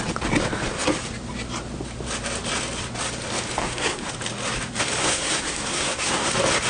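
White tissue paper rustling and crinkling softly as a gloved hand moves it about inside a cardboard shipping box, with a light knock about a second in.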